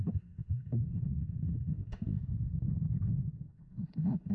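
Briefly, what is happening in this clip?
Muffled underwater sound picked up by a submerged camera: a steady low rumble of moving water with scattered clicks and knocks.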